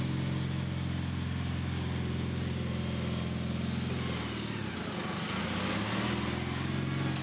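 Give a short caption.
Gravely garden tractor's engine running under load while plowing snow, its pitch shifting a few times as the tractor works back and forth.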